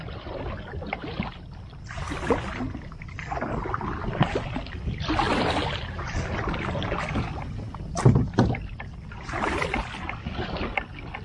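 Water swishing and sloshing around a plastic fishing kayak in three or four swells a few seconds apart, with a few sharp knocks on the hull about two-thirds of the way through, over a steady low rumble.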